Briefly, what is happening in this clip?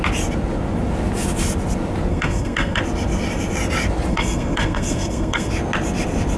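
Chalk writing on a blackboard: scattered sharp taps of the chalk against the board and faint scratching strokes.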